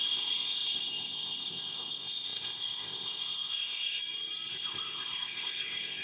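Many motorcycles running together in a rally crowd, with a steady high-pitched tone lasting throughout and short rising-and-falling wails over the engine noise.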